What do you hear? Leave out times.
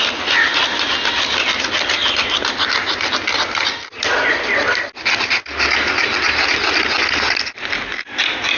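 Knives scraping the scales off whole pomfret on wooden chopping blocks: quick, repeated scraping strokes, broken by a few short pauses.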